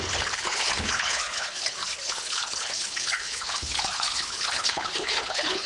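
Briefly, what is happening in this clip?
Tap water running steadily into a stainless-steel kitchen sink during washing up, with scattered clinks and knocks of cookware, a wok among it.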